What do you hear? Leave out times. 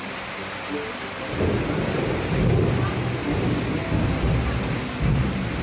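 Steady rain falling, with a rolling rumble of thunder.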